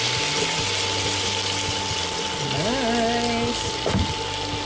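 Onion, garlic and pineapple sizzling steadily in a hot non-stick pan as the pineapple juice and chunks go in and are stirred with a spoon. A short hummed voice sounds about three seconds in, and a single knock, the loudest sound, comes about four seconds in.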